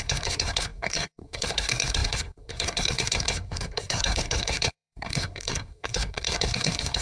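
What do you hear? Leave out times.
Typing.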